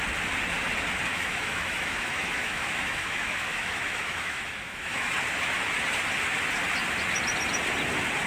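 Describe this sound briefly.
Steady heavy rain falling, a dense even hiss, with faint short bird chirps now and then.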